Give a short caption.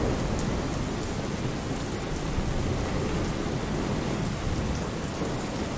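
Steady rain with low rolls of thunder.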